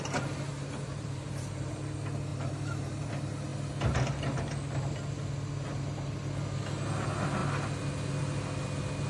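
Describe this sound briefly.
Komatsu 35-tonne crawler excavator's diesel engine running steadily, a low even hum.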